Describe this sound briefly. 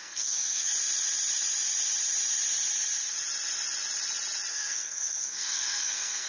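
Handheld angle grinder grinding the steel knife blade.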